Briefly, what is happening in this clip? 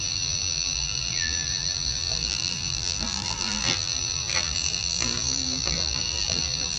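Steady, high insect chorus of cicadas or crickets drones without a break. A handful of short chirps, each falling in pitch, cut in over it in the first two-thirds.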